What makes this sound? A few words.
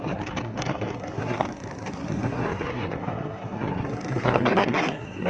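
wind noise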